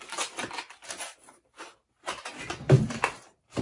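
Cardboard frame of a Trane Envirowise QuickBox furnace filter rustling and scraping as its folded sides are popped out, then a heavy thump about three seconds in as it is set down on a table, and a lighter knock just after.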